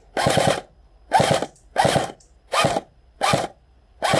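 JG MP5 airsoft electric gun firing seven short bursts of a few rapid shots each, under a second apart, each burst ending in a brief falling tone.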